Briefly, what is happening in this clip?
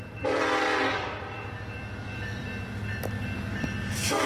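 BNSF EMD SD70ACe diesel locomotive sounding its multi-chime air horn for a grade crossing: four blasts.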